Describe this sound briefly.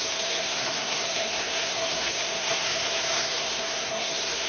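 Shark vacuum cleaner running through its crevice tool with a steady whine, sucking up sequins and foil confetti off carpet with an irregular crunchy rattle of pieces pulled into the nozzle.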